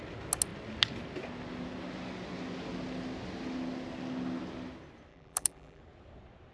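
Steady rushing noise of a bicycle ride along a street, broken by a few sharp clicks about half a second and a second in. About five seconds in it drops to a quieter hush, with a quick double click.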